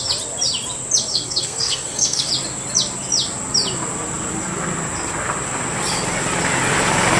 Una tienda a la orilla del camino. Los niños juegan y las motos pasan.